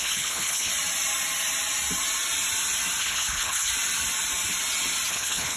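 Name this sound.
grinder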